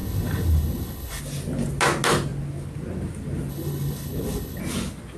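A small cutting tool set down on a plastic cutting mat: two quick light clicks close together a little past one and a half seconds in, amid faint handling of the sugar paste.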